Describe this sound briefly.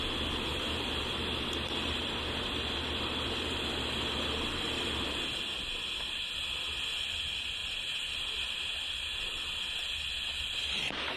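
TIG welding arc buzzing steadily with a high-pitched whine while a tack weld is laid.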